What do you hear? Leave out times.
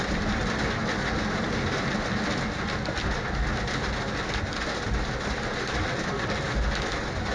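Heavy rain pelting the windscreen and roof of a tram driver's cab, heard from inside the cab as a loud, dense, steady hiss.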